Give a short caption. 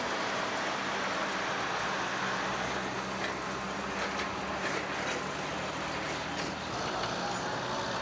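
Heavy diesel engines of AEC Mercury dump trucks and a hydraulic excavator running steadily on a construction site.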